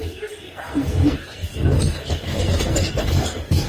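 Low thuds of movement on a floor, then one sharp knock near the end as a foot bangs into something hard.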